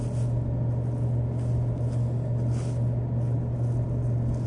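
Plastic wrap crinkling as it is peeled back off a pork chop pounded flat on a cutting board, over a steady low hum.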